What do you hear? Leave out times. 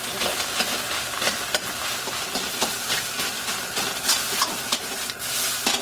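Fried rice sizzling in a hot iron wok over high heat.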